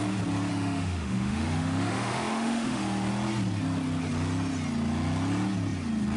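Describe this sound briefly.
Full-size Chevy 4x4 pickup's engine revving hard under load as it climbs a rock ledge, pitch surging up and falling back again and again.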